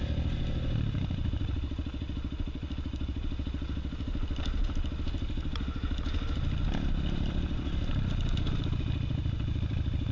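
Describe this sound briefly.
Single-cylinder trail motorcycle engine running at low speed, the revs rising and falling a few times as the bike picks its way along a rough dirt track, with the chassis clattering over the ground.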